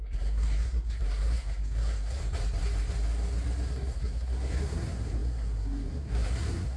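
The 1975 International dump truck's 345 V8 engine running on its Holley carburetor, heard from inside the cab as a loud, steady, deep running sound.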